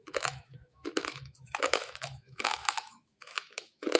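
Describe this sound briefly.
Roasted multani mitti (fuller's earth clay) being bitten and chewed close to the mouth.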